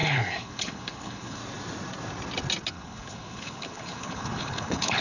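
Scattered, irregular metallic clicks and clinks of a hand wrench working the brake caliper bolts as they are snugged down.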